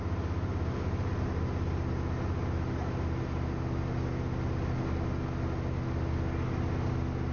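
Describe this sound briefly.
Motorboat engine running with a steady hum, with wind buffeting the microphone.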